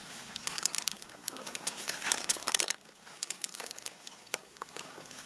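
Small fire of birch bark and thin split kindling crackling as it catches, with dense sharp crackles for about three seconds, then fewer and sparser.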